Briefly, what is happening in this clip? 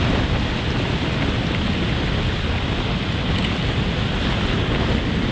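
Steady wind buffeting the microphone of a camera moving at speed down a road: a loud, unbroken rushing with a deep rumble.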